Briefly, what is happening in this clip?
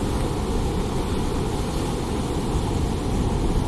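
Floodwater of the Bhima river pouring over a submerged bridge-barrage, a steady rushing noise with no let-up; the river is in flood at danger level.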